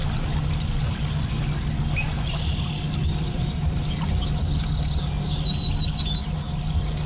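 Streamside outdoor ambience: a steady low rumble with faint running water, and a bird giving short, repeated high chirps in the second half.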